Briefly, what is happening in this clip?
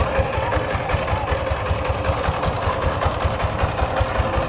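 Single-cylinder diesel engine of a walk-behind power tiller chugging steadily as it pulls a loaded trolley, with an even beat of exhaust pulses.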